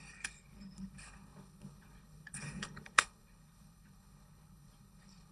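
Small plastic clicks and rattles as AA batteries are fitted into the battery holder of a Singer handheld sewing machine. A louder rustle about two and a half seconds in is followed by one sharp snap.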